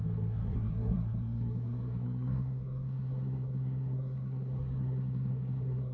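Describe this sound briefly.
Loud Yamaha Tracer 900 GT 847 cc inline-three engine running through a titanium Akrapovic exhaust while riding.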